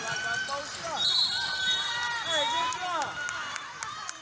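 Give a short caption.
Basketball sneakers squeaking on a hardwood gym floor amid players' voices.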